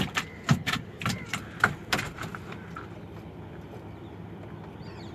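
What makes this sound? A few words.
fish flapping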